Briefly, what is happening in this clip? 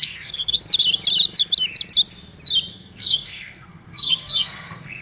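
Lombok yellow white-eye (kecial kuning) giving its repeated sharp 'ciak ciak' calls.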